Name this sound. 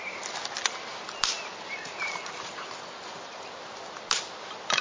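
chopping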